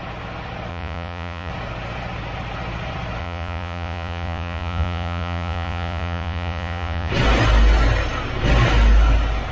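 KTM 390 Adventure's single-cylinder engine idling steadily, with the idle vibration that sets the mirrors and headlight shaking. Near the end come two short, louder surges about a second apart.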